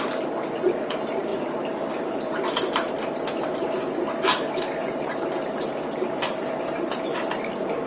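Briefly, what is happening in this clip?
King crab leg shell being snipped and cracked with kitchen scissors: a string of sharp snaps and cracks at irregular intervals, over a steady background hum and hiss.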